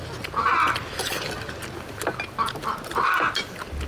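Eating at a table: spoons clinking on plates, with two short slurps of food, one about a second in and another past three seconds.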